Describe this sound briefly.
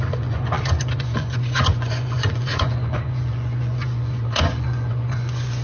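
Scattered small clicks and knocks as a KPA4 100-watt amplifier module with a finned heatsink is handled, lowered into the metal chassis of an Elecraft K4 transceiver and pressed onto its board sockets.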